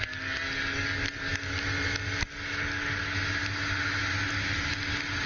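Race snowmobile's liquid-cooled 440 two-stroke engine running hard at high, fairly steady revs, heard from on board over a constant rushing hiss, with a few sharp knocks and a brief dip about two seconds in.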